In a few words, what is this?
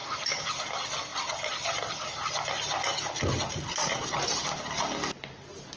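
spoon stirring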